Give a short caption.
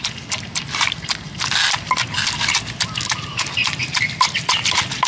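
Wooden pestle pounding a wet chili, garlic and herb sauce in a wooden mortar.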